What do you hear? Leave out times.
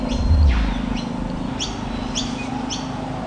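Small birds chirping: a run of short falling chirps.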